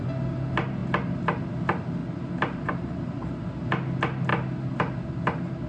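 Kitchen knife chopping garlic cloves on a bamboo cutting board: about a dozen sharp, uneven knocks of the blade on the wood, starting about half a second in, over a steady low hum.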